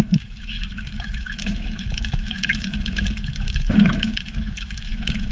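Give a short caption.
Water noise heard underwater: a faint hiss with scattered small clicks.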